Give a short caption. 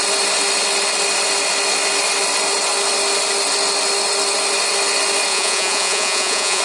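Boxford BUD lathe running while turning down the outside diameter of a brass workpiece: a steady machine hum with several constant tones.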